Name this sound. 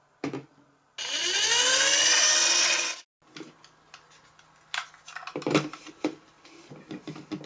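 marble run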